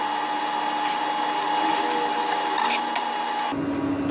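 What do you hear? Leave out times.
Steady electrical hum and whine of an induction cooktop heating a nonstick pan, its pitch jumping abruptly a few times, with a few light clicks of a metal spatula against the pan as a roti is turned and pressed.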